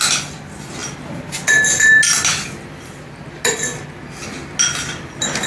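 Metal spoon and crushed ice clinking against glass as ice is spooned from a glass bowl into a tall glass tumbler: a handful of sharp clinks, each with a short ringing tone, spread over the stretch, with a quick cluster about one and a half seconds in.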